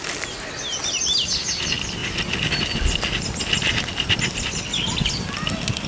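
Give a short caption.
Small birds chirping.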